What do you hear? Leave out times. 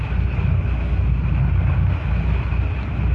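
Steady low rumble of a fishing boat under way, its engine and hull noise mixed with wind buffeting the microphone.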